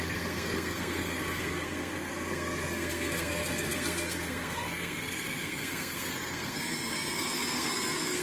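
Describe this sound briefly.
Kubota DC-93 rice combine harvester running under load as it cuts and threshes rice: a steady diesel engine drone mixed with the mechanical noise of the cutter bar and threshing drum.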